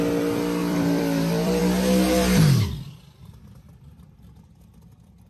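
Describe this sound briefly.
Drag race cars launching and accelerating hard down the strip, engines climbing in pitch and dropping back at gear changes. There are two separate runs.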